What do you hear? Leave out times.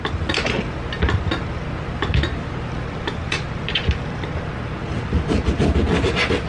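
Hand-held metal lime squeezer clacking as lime halves are pressed, with a knife cutting through a lime on a plastic cutting board: a run of separate clicks and knocks.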